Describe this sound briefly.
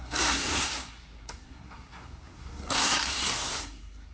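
Irregular metallic clinks and knocks of automatic-transmission parts and hand tools being handled during a teardown, a dozen or so sharp hits at uneven intervals, over a steady low hum.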